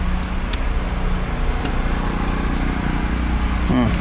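Lawn mower engine running at a steady drone in the background, with a few faint clicks of a plastic clip and cable being handled.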